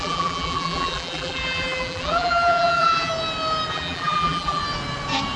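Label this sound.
siren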